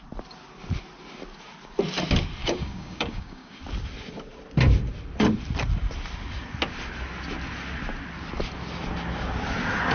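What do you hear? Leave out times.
Door of a Lada VAZ-2108 with a broken window being worked by hand: a series of sharp knocks and thuds.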